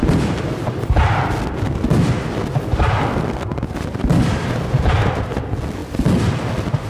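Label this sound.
fireworks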